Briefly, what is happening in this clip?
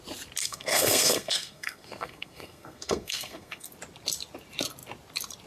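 Close-miked eating of shell-on seafood in spicy sauce: rapid crunching, chewing and wet mouth clicks.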